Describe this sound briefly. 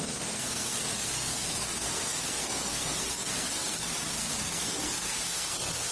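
Kärcher electric pressure washer running: the high-pressure water jet hisses steadily against the floor and walls, over a low hum from the pump motor.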